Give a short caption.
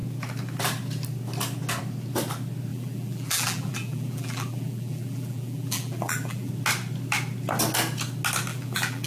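Large plastic toy building blocks clicking and clacking as a small child handles them and presses them together: about a dozen sharp clicks.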